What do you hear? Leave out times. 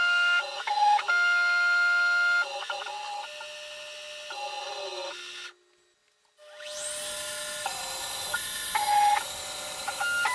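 Sped-up sound of a CNC-converted BF20L benchtop milling machine cutting plastic: its stepper motors and spindle are pitched up into high whining tones that shift in steps.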